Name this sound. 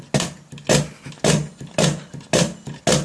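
kerosene stove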